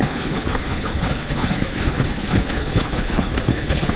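Polyester aircraft covering fabric handled and pulled taut by hand over a wing: irregular rustling and crinkling with soft, uneven knocks.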